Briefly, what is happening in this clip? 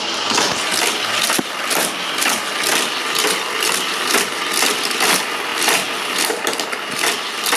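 Battery-powered booster rollers of a Hot Wheels Criss Cross Crash track whirring.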